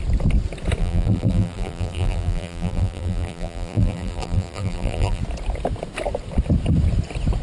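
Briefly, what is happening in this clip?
Paddle strokes of a wooden canoe paddle pulling through the water beside a skin-on-frame canoe, water swishing past the hull in uneven pulses, with a few light clicks.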